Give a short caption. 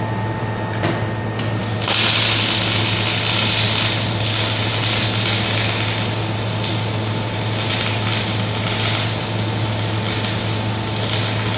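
Electric arc welding on steel plate, with a steady crackling sizzle from the arc.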